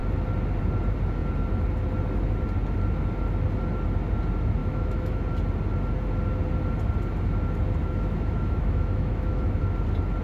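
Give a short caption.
Cabin noise of an Airbus A321neo in flight, heard from a window seat beside its Pratt & Whitney geared turbofan engine: a steady, unbroken rush of engine and airflow noise, heaviest in the low end, with a lower hum and a higher whine held steady over it.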